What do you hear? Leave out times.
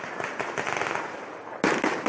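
Aerial fireworks display.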